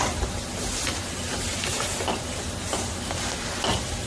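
A pause between speakers: faint room hiss with a few scattered soft clicks and ticks, the sharpest one just before the end.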